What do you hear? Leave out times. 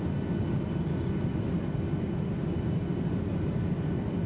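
Steady cabin noise of a Boeing 737-800 in flight, heard from a window seat: the low, even rush of airflow and engines, with no changes in power, while the jet descends through cloud on its approach.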